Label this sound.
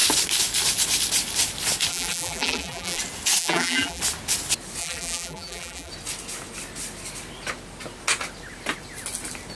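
broom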